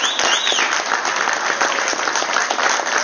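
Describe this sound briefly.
Crowd applauding steadily, with a few sharp whistles rising and falling above the clapping.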